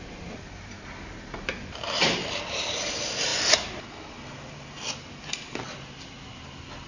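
Snap-off utility knife blade cutting through thick leather along the edge of a metal template: one scratchy cut of about two seconds, ending sharply. A few light clicks follow.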